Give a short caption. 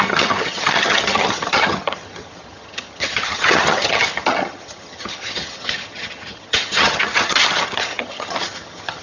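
Paper pages of a manual rustling and crinkling as they are turned and handled, in about four separate spells of crackling.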